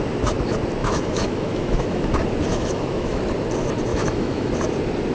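Camera handling noise: irregular scratches and light ticks over a steady low hiss.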